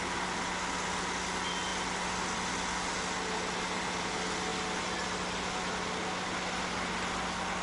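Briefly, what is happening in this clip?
Boat engine running steadily: an unbroken drone with a constant low hum under a wash of even noise, with no change in speed.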